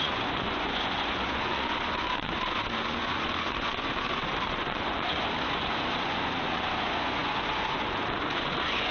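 Indoor go-kart engine running at speed, heard loud from on board the kart, its pitch wavering up and down as the throttle changes through the corners.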